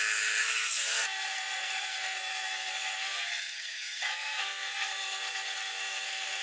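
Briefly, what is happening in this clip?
Sieg X2.7L milling machine's spindle running while its cutter machines a metal block: a steady whine of several tones over a cutting hiss.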